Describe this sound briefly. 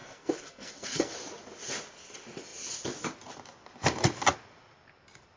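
Irregular rustling, light clicks and knocks of objects being handled at a sewing table.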